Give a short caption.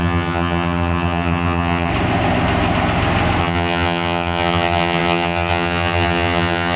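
Vintage single-deck coach's engine running at low speed as the coach pulls slowly towards and past, growing steadily louder throughout.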